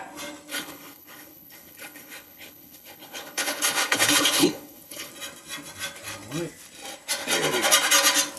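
Metal spatula scraping across the steel plate of a flat iron griddle as it slides under pancakes to turn them, two rough scrapes about three and a half and seven and a half seconds in, with lighter rubbing between.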